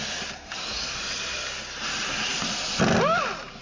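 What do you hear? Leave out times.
Tools working on an engine during dismantling: scraping and clicks.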